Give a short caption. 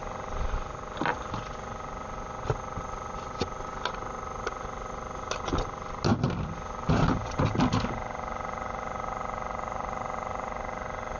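A small boat's motor running at a steady speed.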